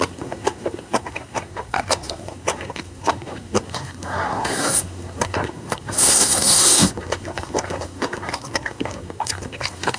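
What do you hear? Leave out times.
Close-miked chewing of Buldak-getti noodles (Jjapaghetti mixed with Buldak spicy noodles), with many wet clicks of the mouth.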